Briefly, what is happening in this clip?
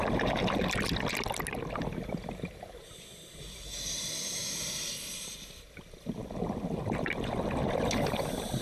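Scuba diver breathing underwater through a regulator.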